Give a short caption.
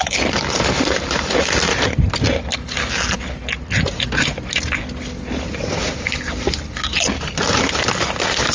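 Wise Honey BBQ potato chips being bitten and chewed, crisp crunches coming irregularly bite after bite. The foil-lined chip bag crinkles as chips are pulled out of it.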